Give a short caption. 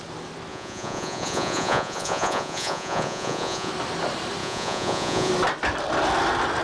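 Liebherr R964 excavator bucket digging and scraping through brick and concrete demolition rubble: stones crunching and clattering against the steel bucket and teeth, over the steady drone of the diesel engine.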